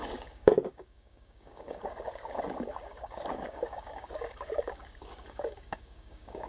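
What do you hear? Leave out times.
Clothes being washed by hand in a plastic basin.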